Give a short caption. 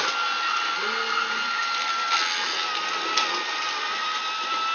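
Battery-powered Lego Duplo train running on plastic track: a steady, slightly wavering high motor whine with rattling from the wheels and track.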